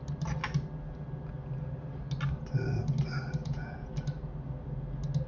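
Scattered clicks and taps of a computer keyboard and mouse, irregular and a few at a time, over a steady low hum.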